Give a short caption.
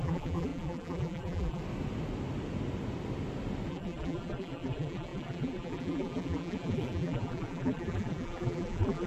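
Automatic car-wash rotating brushes scrubbing over the windshield and body with water spraying, a steady swishing wash noise muffled through the car's cabin.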